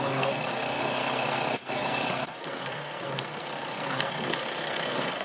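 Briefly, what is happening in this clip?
Hollow-chisel mortising machine running, its square chisel and auger bit plunging again and again into wood to cut a mortise, with a steady motor whine and repeated chopping pulses.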